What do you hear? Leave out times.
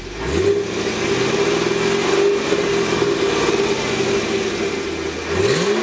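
2016 Chevrolet Camaro SS's 6.2 L LT1 V8 revved while standing still through a Baq cat-back exhaust with its valves closed.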